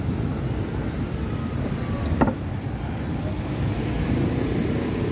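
Steady low rumble of street traffic, with one short sharp click about two and a half seconds in.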